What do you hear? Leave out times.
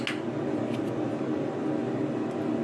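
Glass mason jar being filled and handled on a stone kitchen countertop.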